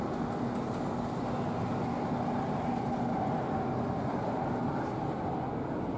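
O gauge three-rail toy trains running on a layout: a steady rumble and hum from the locomotive motors and the wheels on the track.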